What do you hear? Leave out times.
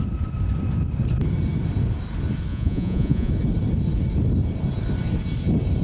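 Boeing 767 freighter's twin jet engines running at taxi power over a low rumble.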